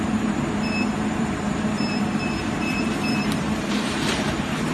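Fiber laser cleaning machine (LC-200S) running with a steady low hum, while its touchscreen control panel gives several short, high beeps as settings are keyed in.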